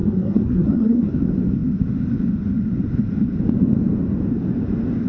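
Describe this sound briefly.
Motor scooter engine running steadily close to the microphone, with low wind rumble on the microphone as the scooter rides along.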